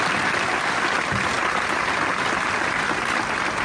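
Large audience applauding steadily. Two short low thumps cut through it, one about a second in and a louder one near the end.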